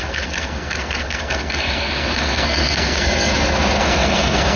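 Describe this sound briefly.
Diesel locomotive of a snow-plow train passing close by.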